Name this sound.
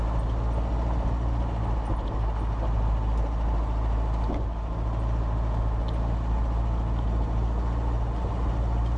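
diesel engine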